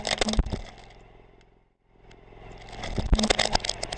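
A hard plastic toy car cracking and crunching under a car tyre, in a quick run of sharp snaps that fades away about two seconds in. The same crunching then comes back in reverse, building up again toward the end.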